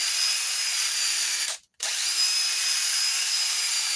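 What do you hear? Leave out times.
DeWalt 18V cordless drill running with no load, powered by a Milwaukee battery through an adapter, a sign that the adapter works.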